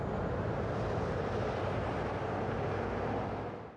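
A loud, steady rushing noise that fades out near the end.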